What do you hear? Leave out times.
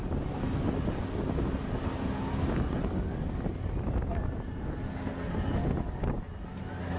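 Heavy wind buffeting the microphone over the steady mechanical running of the Insanity thrill ride's rotating arm.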